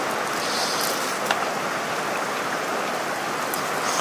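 Steady rushing of a stream, with a single small click about one and a half seconds in.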